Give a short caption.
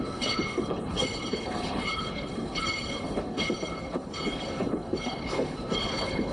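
Steam locomotive working hard.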